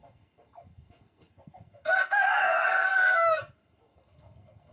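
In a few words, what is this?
rooster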